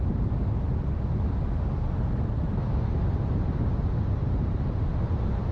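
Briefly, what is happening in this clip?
A car driving along a road: a steady low rumble of tyres, engine and wind noise.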